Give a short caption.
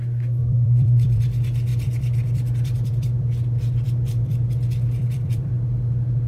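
Fingers rubbing wet acrylic ink into a collaged paper journal page, a run of quick rubbing strokes, blending the paint.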